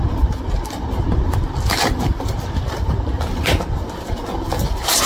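Cardboard parcel being opened by hand: packaging rustling and tearing in two short bursts, with small scattered clicks and one sharp snap a little under three and a half seconds in.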